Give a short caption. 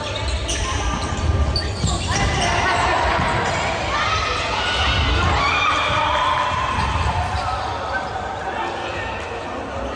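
Volleyball rally in a reverberant gymnasium: a handful of sharp smacks as the ball is struck and hits the court.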